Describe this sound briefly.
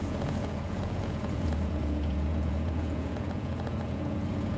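Caterpillar C13 diesel engine of an MCI D4500CL coach, heard from inside the bus, pulling hard as it drives.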